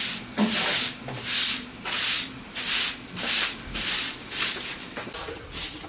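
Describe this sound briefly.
Straw hand broom sweeping a packed-earth floor. Scattered light knocks and clicks come first.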